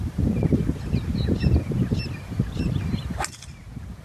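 A single sharp crack about three and a half seconds in: a golf club striking the ball off the tee. Before it there is a low, uneven rumble.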